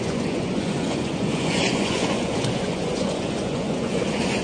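Steady rush of water pouring through a river weir's sluice gates, an even noise with no break or change.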